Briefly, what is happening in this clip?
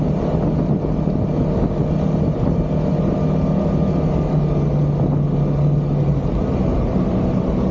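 Motor vehicle engine running at a steady speed, with a constant low hum over road and wind rumble.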